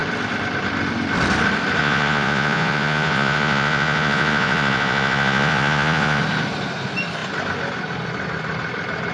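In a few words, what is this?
truck engine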